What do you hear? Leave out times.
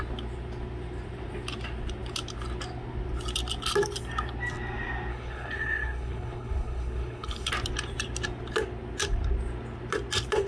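Small clicks, taps and scrapes of a die-cast toy van with plastic parts being handled and rolled on a tabletop, scattered irregularly over a steady low hum.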